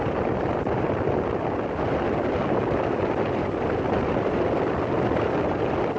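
Steady rush of road and wind noise from a vehicle moving along a country road, with wind buffeting the microphone.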